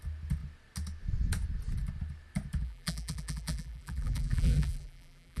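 Typing on a computer keyboard: quiet, irregular key clicks, with a quick run of keystrokes about two and a half seconds in.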